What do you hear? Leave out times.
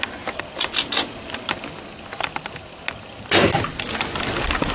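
Scattered small clicks and knocks of handling inside a ground blind.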